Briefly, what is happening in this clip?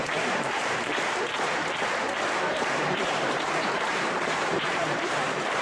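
Large concert-hall audience applauding steadily.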